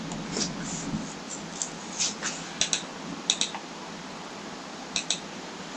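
Computer mouse buttons clicking over faint room tone: a few soft clicks, then three sharp quick pairs of clicks spread over the next few seconds.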